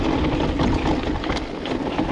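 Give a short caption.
Canyon Spectral AL 6.0 full-suspension mountain bike riding down a dry, rocky trail: tyres crunching over dust and loose stones, with the chain and frame clattering over the bumps and wind buffeting the microphone.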